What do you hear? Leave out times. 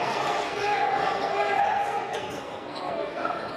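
Basketball bouncing on a hardwood gym floor, with many voices talking throughout, echoing in a large gymnasium.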